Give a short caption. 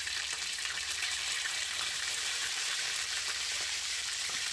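Whole apahap (Asian sea bass) lowered into hot oil in a wok.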